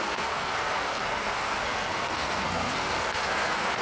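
Steady rushing of a shallow river running over stones, with a few faint clicks.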